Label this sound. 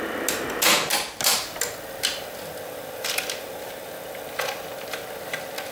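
cassette recorder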